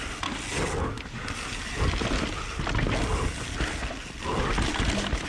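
Mountain bike ridden fast down a dirt trail: wind rumbling on the chin-mounted camera's microphone over tyre noise, with irregular knocks and rattles from the bike.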